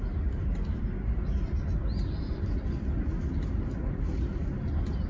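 Wind buffeting the microphone outdoors, with a few faint bird chirps about halfway through.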